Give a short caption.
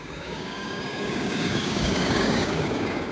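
Traxxas X-Maxx RC monster truck's brushless electric drive whining, rising and falling in pitch as it speeds up and slows.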